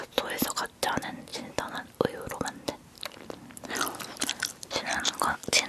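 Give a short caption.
Close-miked eating sounds: wet chewing and sharp mouth clicks.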